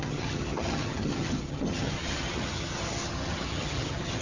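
Lid of a long cardboard box being worked up off its base: a steady rubbing scrape of cardboard on cardboard, with a few light knocks in the first two seconds.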